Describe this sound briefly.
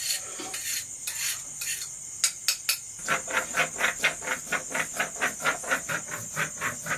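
Spice paste being ground on a sil-nora.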